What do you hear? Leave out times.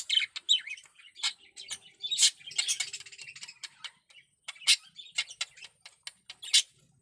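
Male budgerigar warbling and chattering almost nonstop, a dense run of rapid chirps, squawks and trills with only brief pauses: the courtship chatter of a cock budgie in strong breeding condition.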